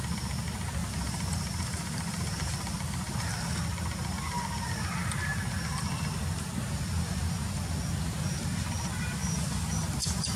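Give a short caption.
Outdoor background.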